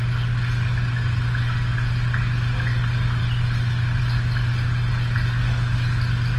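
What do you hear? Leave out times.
A steady, unchanging low hum in the room.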